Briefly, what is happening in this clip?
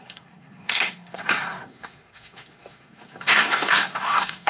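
Wooden boards being handled: a scattered run of knocks and clatters as boards are picked up, slid and set down, over a faint steady hum.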